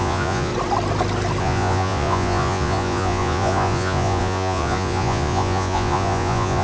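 Aquarium equipment running: steady trickling, bubbling water over a low, constant pump hum.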